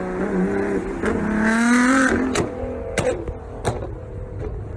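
Nissan GT-R's twin-turbo V6 revving, its pitch climbing for under a second, then four sharp exhaust cracks as it pops and backfires off the throttle.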